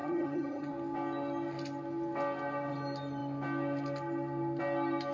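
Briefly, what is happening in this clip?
Church bells pealing from the tower: repeated strikes over long, overlapping ringing tones.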